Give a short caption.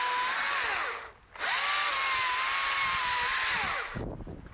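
STIHL MSA 220 C battery chainsaw's electric motor whining in repeated bursts as it cuts a fallen branch.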